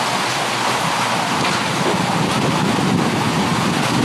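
Heavy hailstorm heard through an open doorway: a steady loud roar of hailstones pelting down, with scattered sharper hits.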